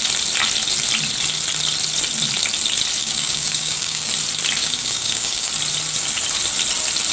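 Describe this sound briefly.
Pieces of pointed gourd (potol) coated in salt and turmeric sizzling and crackling in hot oil in a wok.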